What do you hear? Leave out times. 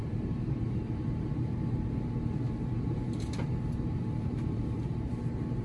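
Steady low rumble of cabin noise inside an Airbus A350-900 in flight: airflow over the fuselage and its Rolls-Royce Trent XWB engines, with a faint steady hum on top.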